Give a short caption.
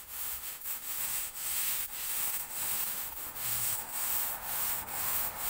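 Mini paint roller rolling paint over a plastered wall: faint, repeated rubbing swishes.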